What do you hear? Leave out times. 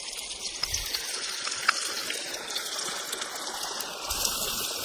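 Sliced lemongrass, chillies and herbs sizzling in hot oil in a wok over a wood fire, a steady hiss with fine crackles.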